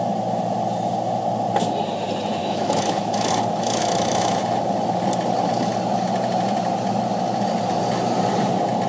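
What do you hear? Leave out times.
Freightliner truck engine running steadily, heard inside the cab.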